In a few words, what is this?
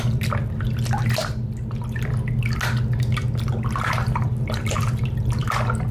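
water splashing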